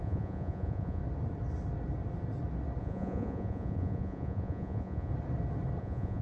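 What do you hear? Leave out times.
Steady low hum of a large prayer hall's wall fans and loudspeaker system, with a faint steady whine above it.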